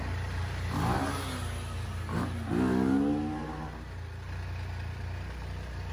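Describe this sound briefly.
Triumph Tiger three-cylinder motorcycle engine idling steadily.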